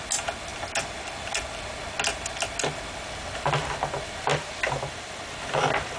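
Irregular light clicks and taps, a dozen or so, with a few duller knocks in the second half.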